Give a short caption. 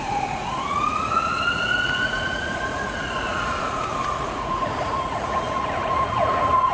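Emergency vehicle sirens.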